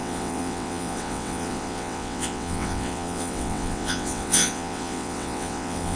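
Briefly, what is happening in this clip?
Stainless steel tableware clinking: a spoon, a small steel bowl and a steel plate knocking together.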